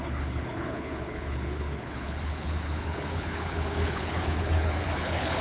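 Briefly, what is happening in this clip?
Class 156 Sprinter diesel multiple unit moving through the platform.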